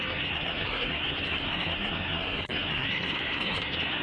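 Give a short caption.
Steady loud rushing of a large mountain river's white-water rapids below a bridge, an unbroken roar with a hissy edge.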